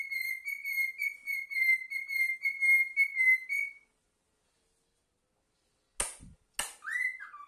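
Male cockatiel whistling one long warbling note held at the same pitch for about four seconds. After a pause come two short harsh sounds and a brief chirp that rises and then falls.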